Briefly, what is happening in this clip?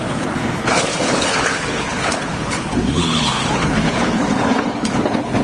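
Lowered sedan's engine revving up and down as the car eases over a kerb, with a few sharp scrapes and knocks of its underside on the concrete.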